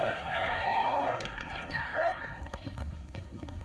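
Several voices yelling and cheering at once, loudest in the first two seconds and fading after, with a few sharp claps among them: players and spectators reacting to a batted ball.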